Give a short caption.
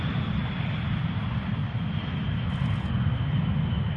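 Boeing B-52 Stratofortress's eight turbofan jet engines at takeoff power as the bomber races down the runway and lifts off: a steady jet roar with a deep rumble and a thin high whine that slowly falls in pitch.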